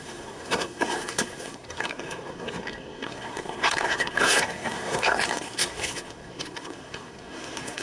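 Rustling of leaves and vines with scattered clicks and scrapes, with a few louder rustles between about three and a half and five and a half seconds in.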